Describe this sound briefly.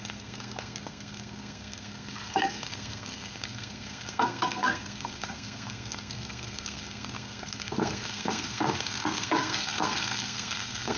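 Spring onions and chillies sizzling in hot oil in a nonstick frying pan, with scattered clicks and taps of ingredients going in and a wooden spatula stirring.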